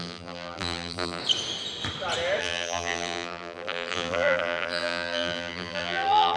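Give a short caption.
Basketball game in a large gym: a basketball bouncing on the court floor in repeated sharp knocks, short sneaker squeaks on the floor, and players' voices calling out, all with the echo of a big hall.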